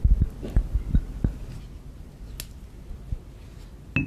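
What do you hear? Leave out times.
Spatula scraping and dabbing ketchup out of a small glass measuring cup into a ceramic mixing bowl.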